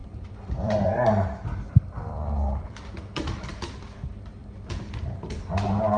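Airedale terriers play-growling and snarling at each other in two rough bouts, about half a second in and again near the end, with claws clicking and scrabbling on wooden floorboards in between.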